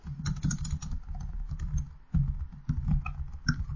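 Typing on a computer keyboard: a run of irregular keystrokes with a brief pause a little past halfway.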